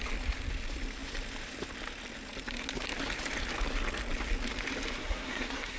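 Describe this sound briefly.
Mountain bike riding on a dry dirt trail, picked up by a handlebar-mounted camera: wind rumble on the microphone and tyre noise on the dirt, with scattered clicks and rattles from the bike over bumps.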